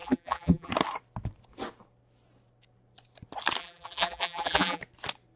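Trading-card packaging being torn open and crinkled by hand: a hockey card pack's wrapper ripped and crumpled in two spells, the second, about halfway through, the louder.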